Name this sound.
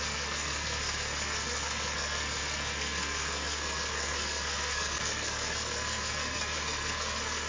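engine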